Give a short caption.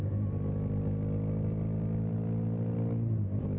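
Triumph Speed 400's single-cylinder engine and exhaust under hard acceleration, heard from the rider's seat. The exhaust note climbs in pitch through each gear and drops sharply at every upshift, several times.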